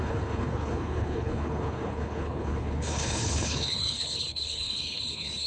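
Passenger train coaches rolling past along the platform with a steady rumble of wheels on rail. About three seconds in the rumble drops away and a high, steady squeal sets in.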